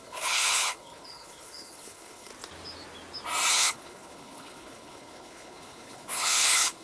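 Barn owl screeching: three harsh, noisy shrieks, each a little over half a second long, about three seconds apart.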